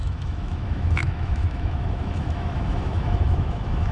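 Ride noise from a camera mounted on a moving bicycle: a steady low rumble of wind on the microphone and tyres on the road, with one sharp click about a second in.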